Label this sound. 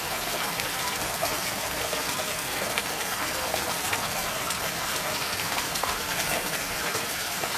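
flowing water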